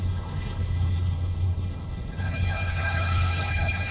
小琉球遊客中心, Hsiao Liouciou Island - in the Park
Outside the visitor center, Distant ship's whistle
臺灣省 (Taiwan), 中華民國